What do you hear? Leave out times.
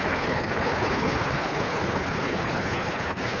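Muddy flash-flood torrent rushing through a ravine: a loud, steady rush of churning water with no breaks.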